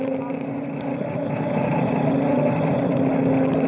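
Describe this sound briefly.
Electric scooter motor whining as it is ridden, its pitch rising and falling gently with speed over a rushing noise.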